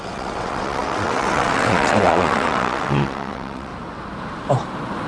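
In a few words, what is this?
car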